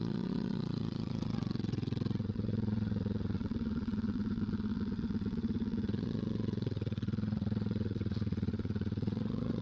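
Bajaj Pulsar NS200's single-cylinder engine running at low speed as the motorcycle is ridden slowly over a rough, rocky dirt trail, with a short throttle blip that rises and falls about half a second in.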